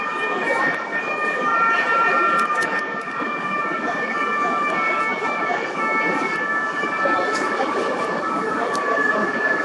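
Chatter of many voices mixed together, with steady high-pitched tones running through it.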